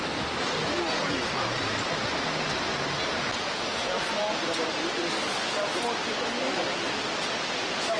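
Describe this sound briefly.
Steady roar of rushing whitewater, even and unbroken.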